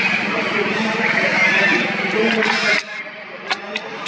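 Voices of people talking in the background over a steady low hum, cutting off abruptly about three seconds in. A sharp click follows near the end.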